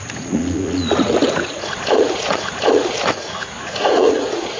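Topwater popper lure being twitched across calm water, making short splashy chugs, three plain ones in the second half.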